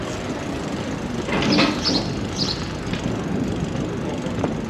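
Steady outdoor background noise of a busy waterfront promenade, with a short cluster of sharp clicks and clatters about one and a half seconds in.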